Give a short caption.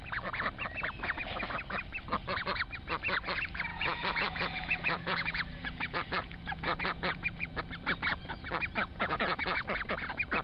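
Young ducks calling at close range over a fast, continuous patter of small clicks from their bills nibbling at the grass and at the trousers and shoelaces of the person filming.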